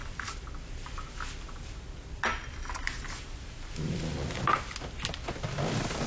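China cup and saucer set down on a glass-topped table: two sharp clinks, about two and a half and four and a half seconds in, with soft rustling of clothing and movement between and after.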